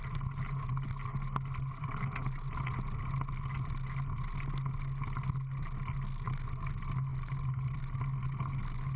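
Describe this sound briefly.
Steady wind buffeting and tyre rumble on a mountain bike's handlebar-mounted camera riding fast down a gravel singletrack, with occasional knocks as the bike rattles over bumps.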